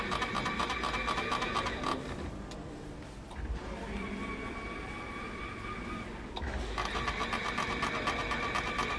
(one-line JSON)
{"title": "U8 Hermannplatz - rotierende Werbung, nah", "date": "2008-10-21 15:30:00", "latitude": "52.49", "longitude": "13.42", "altitude": "42", "timezone": "Europe/Berlin"}